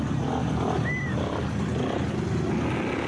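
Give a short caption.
ATV (four-wheeler) engines revving hard through dirt and mud, their pitch repeatedly rising and falling with the throttle, mixed with a pickup truck's engine running in the mud.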